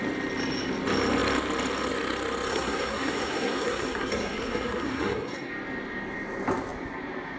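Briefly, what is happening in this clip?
Drill press running as an 8.5 mm twist drill bores a tapping hole in the shaper's cast-iron inspection cover.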